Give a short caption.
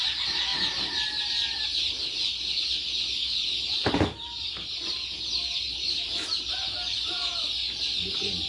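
A dense, steady chorus of many chicks peeping in a brooder.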